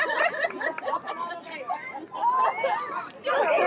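Chatter of several people talking over one another, with the voices growing louder near the end.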